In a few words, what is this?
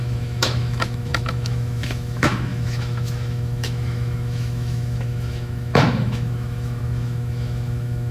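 baseball bat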